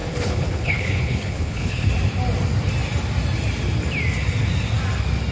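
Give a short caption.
Outdoor forest ambience with a steady low rumble.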